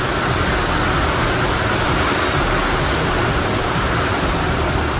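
Steady rain on the shop roof: an even, unbroken hiss.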